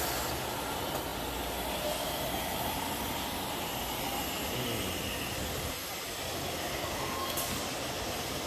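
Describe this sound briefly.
Vacuum glass lifter's pump running steadily: a constant low hum under an even mechanical noise.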